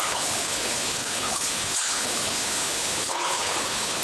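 Sliced potatoes frying on a flat-top griddle, a steady loud sizzle.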